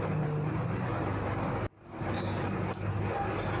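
Steady, loud rushing background noise with a low hum underneath, dropping out abruptly for a moment about two seconds in and then coming back.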